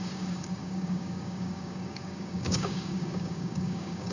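A few computer keyboard keystrokes over a steady low hum and hiss, which cuts off suddenly near the end.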